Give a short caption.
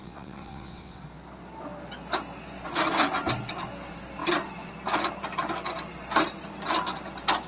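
XCMG XE135B excavator's diesel engine running steadily while its grapple handles rubberwood logs.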